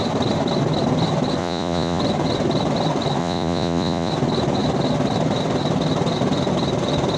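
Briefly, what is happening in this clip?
Steady helicopter engine and rotor noise, with a fast pulsing whine high in the sound.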